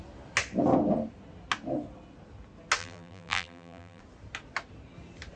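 Plastic snap clips of an Acer Nitro 5 laptop's bottom cover clicking into place as the panel is pressed home around its edges: a run of about nine sharp, irregularly spaced clicks. A short dull thump about half a second in is the loudest sound.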